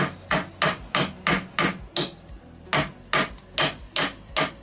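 Claw hammer driving a small nail into a strip of old wooden trim, tapping about three blows a second, with a short pause a little past two seconds in before the blows resume.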